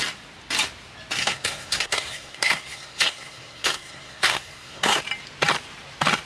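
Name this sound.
hoe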